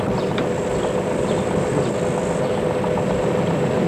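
A car engine idling with a steady hum.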